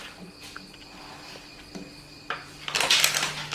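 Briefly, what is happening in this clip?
Crickets chirping steadily in the background.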